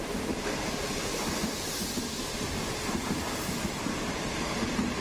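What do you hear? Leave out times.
Passenger coaches of an intercity through train rolling past at speed: a steady rumble of wheels and bogies with a clickety-clack over the rail joints. It eases slightly as the last coach goes by.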